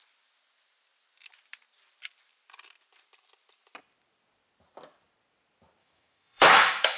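A glue tab snapping off a steel car fender as a paintless dent repair mini lifter pulls the dent: one sharp crack about six and a half seconds in, followed by a few light clicks and rattles. Before it, faint ticks of the tool being handled.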